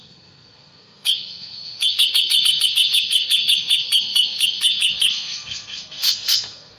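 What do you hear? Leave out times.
Cucak jenggot (grey-cheeked bulbul) singing loudly and fast.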